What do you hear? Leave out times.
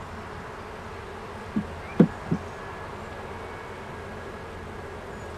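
Honeybees (Saskatraz stock) buzzing steadily around an open hive while its comb frames are worked.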